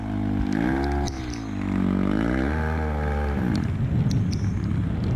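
Off-road motorcycle engine revving up and down as the bike climbs a muddy trail, its pitch rising and falling twice. About three and a half seconds in it turns to a rough, choppy low rumble.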